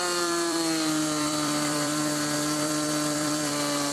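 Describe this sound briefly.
Small model-airplane engine and propeller on a SIG Kadet LT-40 trainer, running during break-in with its needle valve just set.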